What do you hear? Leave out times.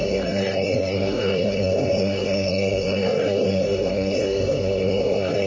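Steady faint electrical hum with several constant tones, one low and a few high.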